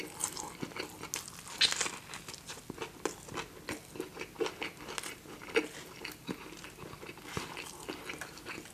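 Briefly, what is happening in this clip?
Close-miked chewing and biting of a McDonald's Grand Mac burger: wet smacking and soft crunches in an irregular run of small clicks.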